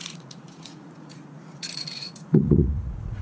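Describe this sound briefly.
Montana Hardcore aerosol spray paint can spraying in several short hissing bursts through a wide transversal cap.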